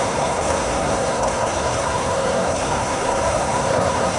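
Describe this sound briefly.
Mercedes W124 300E's M103 straight-six engine idling steadily after warm-up. Its KE-Jetronic mixture has just been set to about 50% duty cycle with a new EHA valve.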